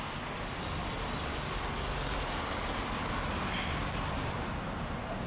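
Steady road traffic noise from a city street, with a few faint clicks.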